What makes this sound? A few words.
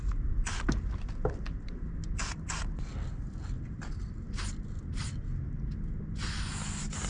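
spray paint can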